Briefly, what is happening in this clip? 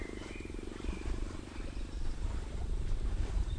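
Outdoor ambience of wind buffeting the microphone as a low rumble.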